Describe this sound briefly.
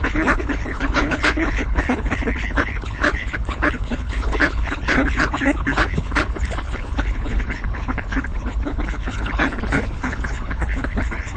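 A flock of ducks quacking, many short calls overlapping with no pause.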